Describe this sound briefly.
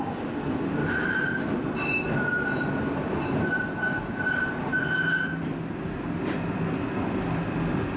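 Docklands Light Railway train heard from inside the car while it runs along the elevated track: a steady rumble and motor hum.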